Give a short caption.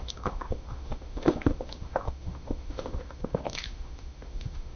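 Close-miked eating: bites and chewing of desserts with crisp crunches, a dense, irregular run of small clicks and crackles.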